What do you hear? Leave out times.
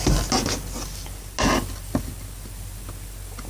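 Handling noise as a small collectible figure on its round base is turned and touched on a tabletop: a few light taps and scrapes.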